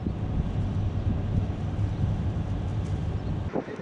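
Wind buffeting an outdoor microphone: a steady low rumble with hiss, which drops away just before the end.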